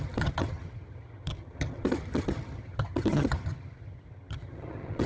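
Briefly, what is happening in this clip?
Firework display: aerial shells bursting in a rapid, irregular barrage of sharp bangs, several going off in quick clusters with short gaps between volleys.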